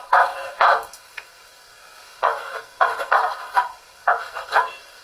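Chalk writing on a blackboard: three sharp taps and strokes in the first second, a short pause, then a quick run of about eight more strokes from about two and a half seconds in.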